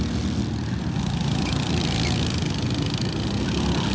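Small go-kart engines running as karts lap a corner of the track. The sound gets brighter and a little louder from about a second in.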